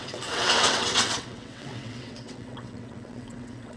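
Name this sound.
curtain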